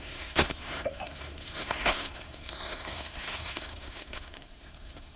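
Footsteps crunching through dry fallen leaves and twigs: an irregular crackling with a few sharper snaps, quieter near the end.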